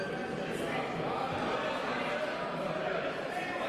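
Many voices talking at once in a large, echoing chamber: the steady chatter of a crowd of parliament members, with no single voice standing out.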